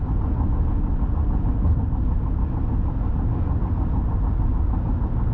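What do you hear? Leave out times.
Steady low road noise of a car driving at highway speed, heard inside the cabin: tyre and engine noise that holds even throughout.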